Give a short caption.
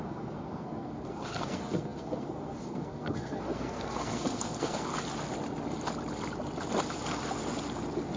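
Hooked mahi-mahi thrashing at the surface beside a boat, the water splashing in bursts over a steady low rumble of wind and boat noise.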